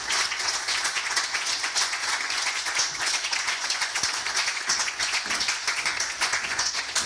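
A roomful of people applauding, many hands clapping steadily together.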